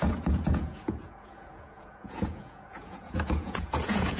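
Three quick knocks on a cardboard box, then lighter taps and rustling of cardboard as a cat's paw reaches out through the box's slot.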